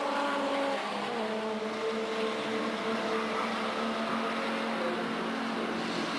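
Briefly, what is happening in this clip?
Race car engine running hard on a circuit, its pitch climbing and dropping over and over as the car accelerates and slows.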